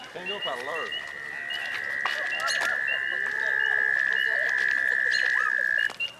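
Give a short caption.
Frogs calling at a pond.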